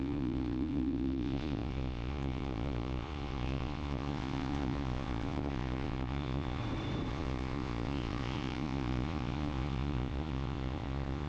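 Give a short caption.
Royal Enfield Scram 411's single-cylinder engine running at road speed, under a steady rush of wind noise from riding.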